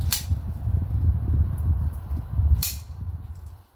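Resin applicator gun being pumped to inject polyester resin into a brick joint: two short, sharp trigger clicks about two and a half seconds apart, over a low rumble on the microphone that fades near the end.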